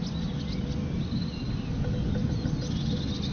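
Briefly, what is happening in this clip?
Songbirds singing in woodland, a string of quick high trills and chirps over a steady low background rumble.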